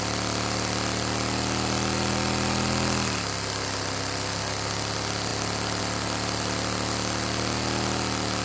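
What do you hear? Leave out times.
LEGO Technic two-cylinder boxer vacuum engine running steadily with a continuous mechanical rattle.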